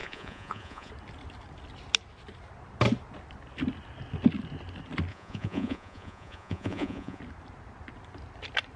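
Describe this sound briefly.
A tool scraping and knocking inside a hollowed pumpkin as the seeds and pulp are scooped out.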